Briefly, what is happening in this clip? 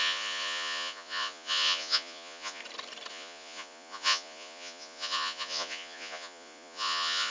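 Industrial sewing machine stitching welt onto an upholstery panel, heard faintly. It runs in short spurts that start and stop, with scattered light clicks.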